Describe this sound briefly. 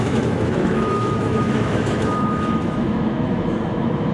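An R160A-1 subway train approaches through the tunnel and pulls into the station, with a steady, loud rumble of wheels on rail.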